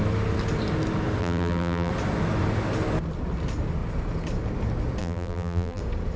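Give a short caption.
Wind rushing over the microphone with road and traffic noise during a ride on an electric kick scooter.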